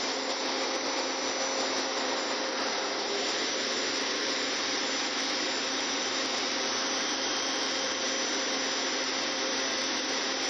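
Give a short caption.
A chemical tanker's engine-room machinery running: a loud, steady din of engines and pumps, with a few constant hums through it.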